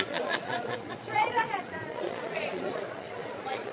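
Overlapping voices of people talking and calling out over a steady background chatter.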